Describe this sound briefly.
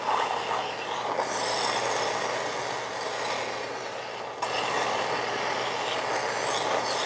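Hand-held soldering torch flame hissing steadily as it heats a copper tube joint on a low-lead brass valve before soldering, with a few small shifts in level as the flame is moved.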